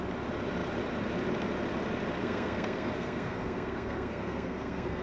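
Mack Mcneilus garbage truck's engine idling steadily while the truck stands still.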